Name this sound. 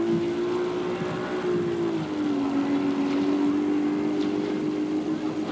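motorboat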